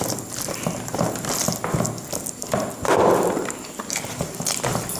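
Eating by hand: fingers mixing rice and chicken curry on plates, with small squishes and clicks and soft mouth sounds, and one louder short noise about three seconds in.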